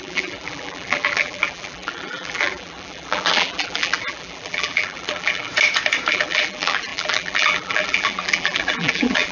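Clicks, taps and rattles of the hard plastic motor housing and wire connector clips of a Miele Triflex HX1 Pro vacuum cleaner being handled and pried apart by hand. A sharp click comes about three seconds in, then a run of quick clicks and taps.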